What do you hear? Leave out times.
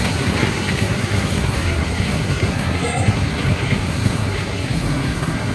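Busy street traffic: auto-rickshaws and cars driving past.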